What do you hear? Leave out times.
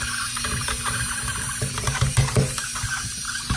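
Itty Bitty Buggy robot's small geared wheel motors whirring steadily as it steers along a drawn line in line-tracing mode, with irregular clicks and ticks throughout.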